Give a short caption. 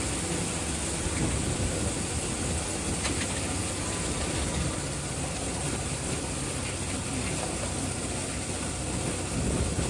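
Engine of a miniature-railway locomotive built as a Class 31 running steadily, heard from its cab, with a steady high hiss over it.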